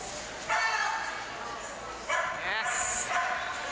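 Dog barking and yipping while running an agility course: two long, high-pitched calls, about a second in and again past the middle.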